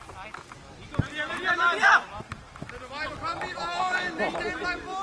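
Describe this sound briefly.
Voices shouting across a football pitch during play: raised calls from players and spectators come one after another.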